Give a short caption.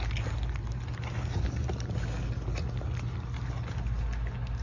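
A litter of Cane Corso puppies eating kibble together from a metal pan.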